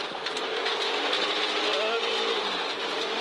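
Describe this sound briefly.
Audi Quattro Group B's turbocharged five-cylinder engine heard from inside the cabin at stage pace, its revs rising and falling again and again through the gears, over a steady rush of tyre and road noise.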